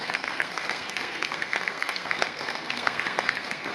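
Audience applauding, with one person's claps close by standing out sharply above the rest.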